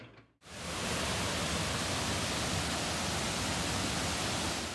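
Loud, steady rushing of flowing water, cutting in sharply about half a second in and stopping abruptly at the end.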